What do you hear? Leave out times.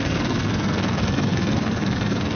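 Helicopter in flight: steady engine and rotor noise heard from on board.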